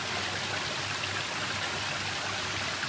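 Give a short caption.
A small stream running steadily over rocks.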